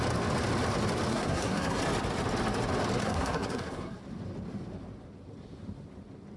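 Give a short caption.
Ryko Soft Gloss Max automatic car wash working over the car, heard from inside the cabin: a steady rush of water spray and the soft brushes scrubbing against the body and glass.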